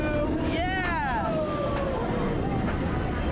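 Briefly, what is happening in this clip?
Roller coaster riders yelling and screaming in long, gliding calls as a flying coaster train runs, over a steady low rush of wind and train rumble.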